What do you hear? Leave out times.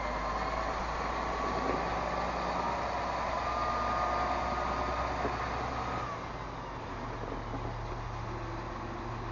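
The 7.4-litre AGCO Power six-cylinder diesel engine of a 2015 Massey Ferguson 7624 tractor running under way.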